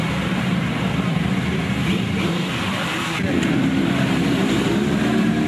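Several superbike engines running together at idle with throttle blips, the pitch climbing in rising revs from about two and a half seconds in.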